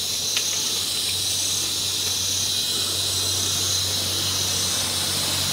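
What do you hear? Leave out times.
Steady high-pitched hiss of insects with a faint, even pulsing.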